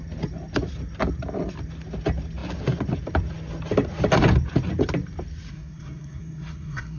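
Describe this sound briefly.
Plastic air box clips and housing on a 2021 Subaru Forester being unclipped and handled, giving scattered clicks and knocks.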